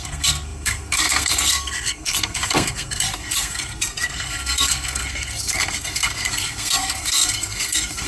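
Wire whisk stirring milk in a stainless steel saucepan, scraping and clinking irregularly against the metal sides and bottom, over a low steady hum.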